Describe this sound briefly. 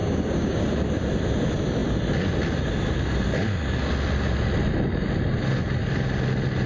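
Sportbike engine accelerating.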